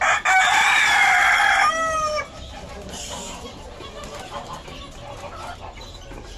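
A rooster crows once, starting just under half a second in: a loud call lasting about two seconds, held steady and then dropping in pitch at its end.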